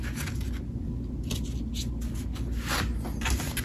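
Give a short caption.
Yu-Gi-Oh trading cards being handled and set down on a tabletop, with scattered soft taps and rustles over a faint low hum.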